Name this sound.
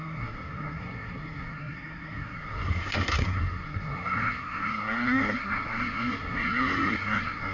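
snowmobile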